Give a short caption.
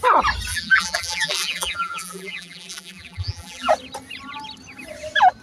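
Francolin chicks and their hen calling: an irregular scatter of short, sharp peeps and clucks, each falling in pitch, with brief quiet gaps between.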